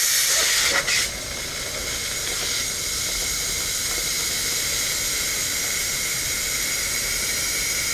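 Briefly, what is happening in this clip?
Pressurized gas hissing as it pushes flush solvent through an ice machine's refrigerant tubing and out into a rag held over the outlet.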